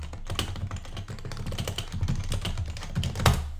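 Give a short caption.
Typing on a computer keyboard in bursts of rapid keystrokes: short runs early on.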